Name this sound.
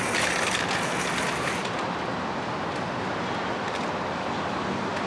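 ambience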